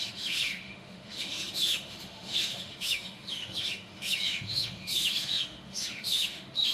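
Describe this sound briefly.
A flock of common mynas calling, many short calls overlapping without a break.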